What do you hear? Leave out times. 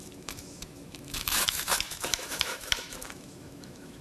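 Knife sawing through the toasted, griddled crust of a sandwich on a wooden cutting board. It comes in two spells of rasping strokes.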